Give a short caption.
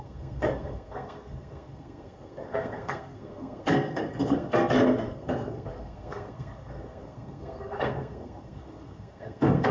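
Irregular knocks and clatters of things being handled and set down, a dozen or so, some with a short ring.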